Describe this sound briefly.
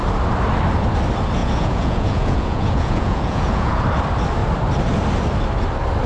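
A car driving along a road.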